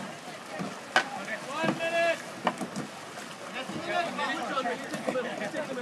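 Voices of players and onlookers calling out across open water, with one clear shout about one and a half seconds in. Two sharp knocks sound about a second and a half apart among the voices.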